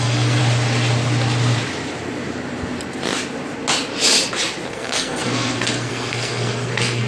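Rustling handling noise from a handheld phone being carried while walking, with a string of short brushes and scrapes from about two and a half seconds in. Under it a steady low hum drops out about one and a half seconds in and comes back about five seconds in.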